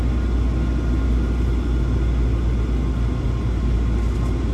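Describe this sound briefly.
Steady cabin noise of a Boeing 737-800 airliner in flight: a deep rumble of engines and airflow with faint steady whine tones.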